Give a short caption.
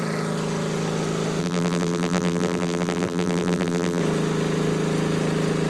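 Hatz diesel engine of a Bundeswehr Kirsch 1.9 kW 28 V silent generator set running steadily on its test run, producing voltage.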